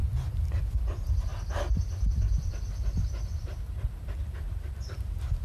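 A mother dog and her puppy play-fighting: panting, mouthing and scuffling, with many small knocks and clicks. A thin, high pulsing sound runs from about a half to three and a half seconds in, and a short high note follows near the end.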